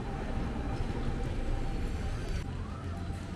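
Outdoor town-street ambience: a steady low rumble with a faint hiss and a few light clicks.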